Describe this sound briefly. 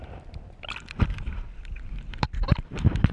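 Irregular rubbing, knocks and water sloshing from a handheld action camera being moved about and handled at the water's edge, in bursts of varying length.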